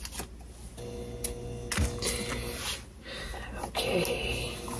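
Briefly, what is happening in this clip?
Paper and tape being peeled and crinkled off freshly heat-pressed sublimation socks.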